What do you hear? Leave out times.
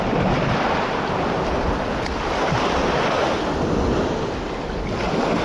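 Surf breaking and washing on a beach, rising and falling in slow swells, with wind buffeting the microphone.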